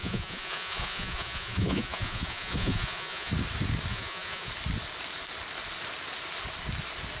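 A Coca-Cola can heating in flowing lava hisses and sizzles steadily as steam and Coke squirt from a small hole punched in its top. A few low thumps sound underneath.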